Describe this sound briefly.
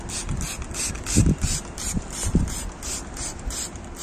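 Trigger spray bottle of cleaner pumped in quick repeated strokes onto a microfibre cloth.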